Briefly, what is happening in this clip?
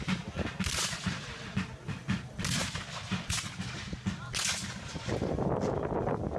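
Muzzle-loading rifle muskets firing black-powder blanks in a ragged volley.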